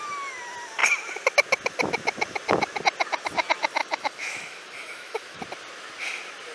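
A person's long scream, sliding down in pitch, as the rider sets off down the zipline. It is followed by a fast, even string of short cries or pulses, about six a second, for some three seconds. After that comes a steady hiss of wind and surf.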